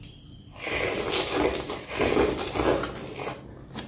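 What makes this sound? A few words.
noodle slurping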